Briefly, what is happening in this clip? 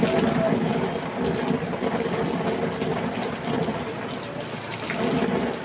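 Heavy rain from a rainstorm falling steadily, a continuous hiss, with people talking in the background.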